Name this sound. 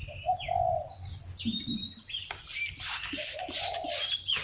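spray bottle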